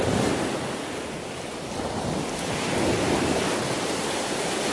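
Ocean surf: a steady wash of waves that swells and eases over a few seconds.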